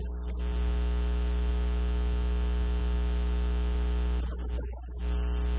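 Steady electrical buzz with a low mains hum and hiss, drowning the sound track; it breaks off briefly a little after four seconds in, where a bit of voice comes through, then returns.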